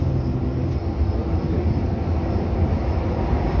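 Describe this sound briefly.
Trenitalia E.464 electric locomotive hauling a regional train toward the platform, a low steady rumble that slowly grows louder as it approaches.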